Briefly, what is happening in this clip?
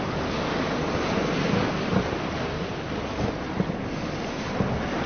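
Wind buffeting the microphone over open sea water washing and lapping, heard from a small inflatable Zodiac boat on the open sea.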